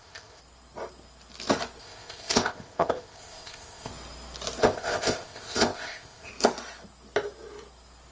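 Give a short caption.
Kitchen knife slicing chili peppers on a wooden cutting board: sharp, irregular knocks of the blade against the board, a few strokes at a time with short pauses.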